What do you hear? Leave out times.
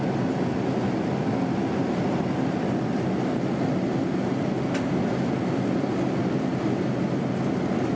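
Steady cabin noise inside a Boeing 787-9 at cruise: a constant low rumble of engines and airflow.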